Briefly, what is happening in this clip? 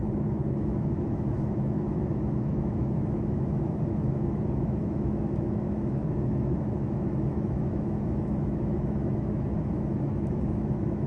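Boeing 737 MAX 8's CFM LEAP-1B turbofan engines and airflow heard from inside the cabin over the wing in flight: a steady low drone with a constant hum.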